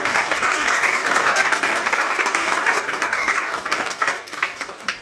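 Audience applauding at the end of a talk, thinning to a few scattered claps and dying away about four and a half seconds in.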